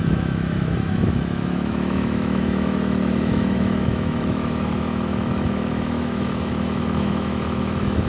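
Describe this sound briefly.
Motorcycle engine running while riding. The engine note dips and climbs again a few times and holds steady in between.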